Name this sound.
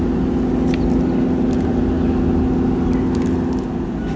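machine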